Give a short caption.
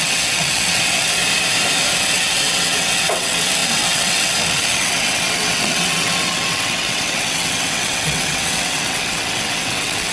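Fadal EMC CNC vertical machining center running a test program, its axis drives moving the table and spindle head with the spindle turning slowly.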